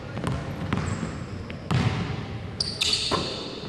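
A basketball bouncing on a hardwood gym floor, about five uneven dribbles, each ringing on in the echoing hall. Sneakers squeak on the floor, loudest about three seconds in.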